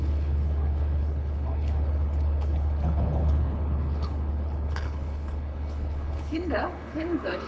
Ellerholzbrücken - Gegenort
Agentin 006, Agentur für Identität; Erster Versuch.
Hamburg, Germany, October 2009